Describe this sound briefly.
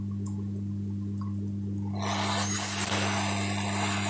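Hot air rework station running over a laptop motherboard, giving a steady low hum.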